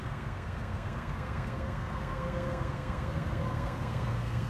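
A vehicle engine idling: a steady low hum that grows a little stronger in the second half.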